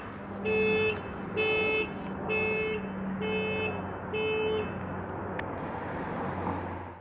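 Car horn sounding five short, evenly spaced honks, about one a second, over a steady low hum.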